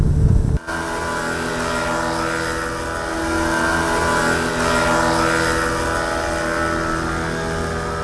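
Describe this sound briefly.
Boat engine noise.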